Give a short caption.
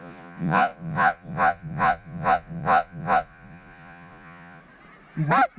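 Goose call blown by a hunter.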